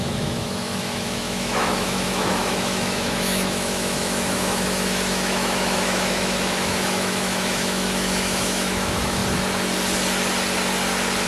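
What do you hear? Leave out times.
Pressure washer running steadily, its motor and pump humming under the hiss of the high-pressure jet spraying caked mud off a car's bodywork.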